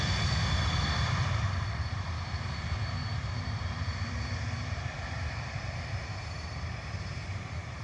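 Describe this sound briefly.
Boeing 747-400's four turbofan engines at takeoff power during the takeoff roll: a steady jet roar with high whining fan tones.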